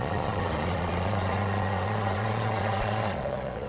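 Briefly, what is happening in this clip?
Scania V8 truck engine heard from the cab, pulling through the gears as the truck accelerates. Its low note climbs and drops back several times at the gear changes.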